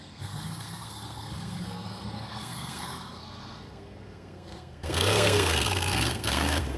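Off-road mud truck engine running steadily as it works through a mud hole. About four and a half seconds in, a much louder engine revs hard several times in quick succession, each rev rising and falling in pitch.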